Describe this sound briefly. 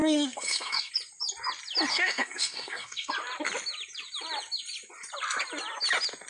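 A flock of chickens clucking in many short, overlapping calls while feeding on scattered corn.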